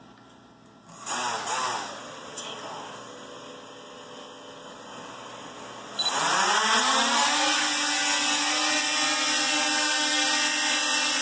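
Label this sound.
drone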